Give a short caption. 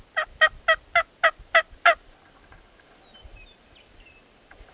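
Turkey yelping.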